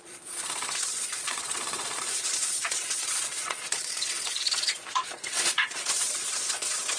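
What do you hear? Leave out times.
Aerosol spray can hissing as it sprays the cast iron T-slot table.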